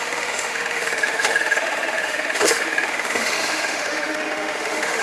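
Massey Ferguson tractor's diesel engine running steadily under way, heard from inside the cab, with rattling and a few sharp clunks, the loudest about two and a half seconds in.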